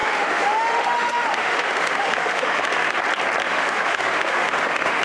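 Large audience applauding steadily, with a few held cheers carrying over the clapping in the first second or so.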